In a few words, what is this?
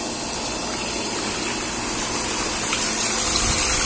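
pool waterfall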